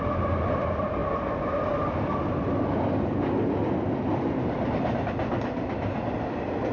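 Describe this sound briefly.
Westbound CSX intermodal freight headed by four GE diesel-electric locomotives approaching and growing steadily louder, with a steady hum over the engine noise.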